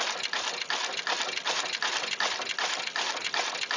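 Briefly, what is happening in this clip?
Automatic PCB component insertion machine running: a fast, steady, even clatter of mechanical clicks as its head inserts through-hole parts.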